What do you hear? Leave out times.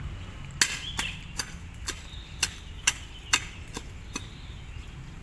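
Small curved hand sickle chopping into weeds and soil, about a dozen sharp irregular knocks.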